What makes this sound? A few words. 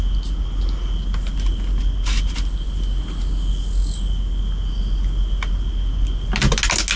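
gas stove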